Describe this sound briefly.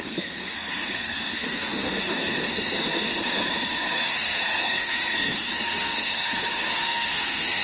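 Freight cars rolling past close by: steel wheels running on the rails.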